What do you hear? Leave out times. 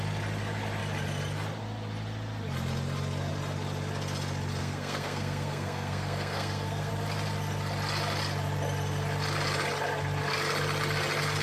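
Small tandem road roller's engine running steadily as the roller is driven.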